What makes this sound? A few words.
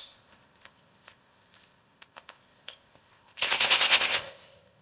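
impact wrench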